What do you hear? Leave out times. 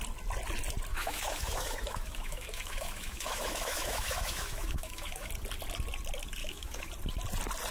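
Pond water splashing and sloshing as a cast net is hauled in by hand through the shallows, with water streaming and dripping off the net as it is lifted.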